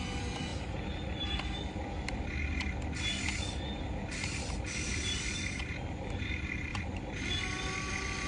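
Huina 1594 RC excavator's electric arm motors whirring as the boom, stick and bucket move, the whine starting and stopping several times in short stretches.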